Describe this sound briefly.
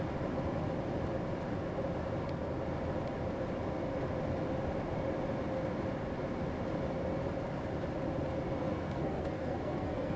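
A vehicle driving steadily through a road tunnel: constant engine and tyre noise with a steady hum, echoing off the tunnel walls.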